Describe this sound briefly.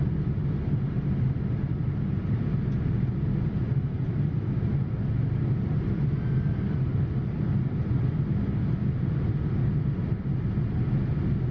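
Steady low roar of a Boeing 787-8 heard from inside the passenger cabin, its Rolls-Royce Trent 1000 engines and the airflow running evenly as the airliner climbs out after takeoff.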